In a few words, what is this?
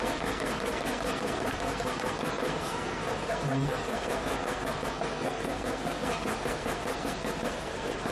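pencil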